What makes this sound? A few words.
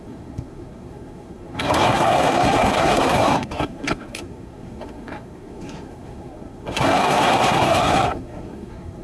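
sewing machine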